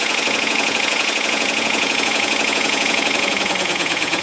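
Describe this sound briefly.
3D-printed Pelton turbine spinning under water jets, belt-driving a 12-volt motor as a generator: a steady hiss of spraying water over a fast, even mechanical rattle.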